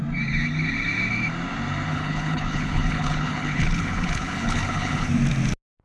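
Motor vehicle engine running steadily while driving along a road, with a few sharp knocks partway through.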